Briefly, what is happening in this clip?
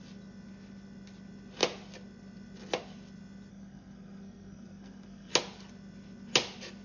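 Kitchen knife chopping an icy, frozen red bell pepper on a thin plastic cutting board.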